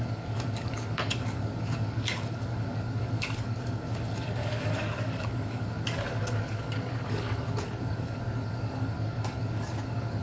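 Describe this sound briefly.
Eating mouth sounds.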